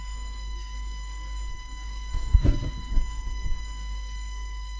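Steady high electrical whine with a ladder of overtones over a low hum, the recording's own line noise. A few faint short low sounds come between about two and three and a half seconds in.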